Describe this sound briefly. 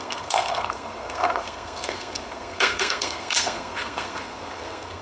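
Ferrets playing with plastic clothespins in a shallow plastic tub of water: a string of sharp, irregular clicks, clatters and small splashes.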